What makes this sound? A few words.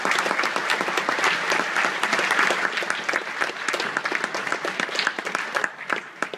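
applause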